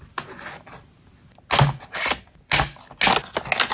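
Plastic toy bubble microphone being pulled out of its cardboard display box: faint rustling, then a few sharp clicks and knocks of plastic against cardboard about a second apart, with a quick run of smaller clicks near the end.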